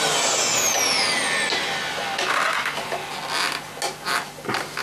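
1980s Hoover Portapower hand-held vacuum cleaner's motor running down, its whine falling in pitch and fading over the first couple of seconds. Then a scatter of light plastic clicks and knocks as the casing and its sticking flap are handled.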